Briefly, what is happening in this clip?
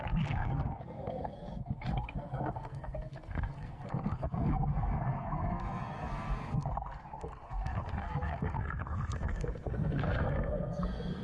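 Scuba breathing underwater: the gurgling, rumbling bubble stream of exhaled air from a regulator, with a higher hiss at times from the regulator on the inhale.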